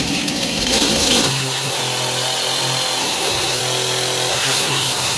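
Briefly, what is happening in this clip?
Stihl chainsaw running under load as it cuts slots into a log.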